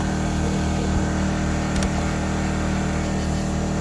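A small engine on a bowfishing boat running steadily at an even speed, with a faint click about two seconds in.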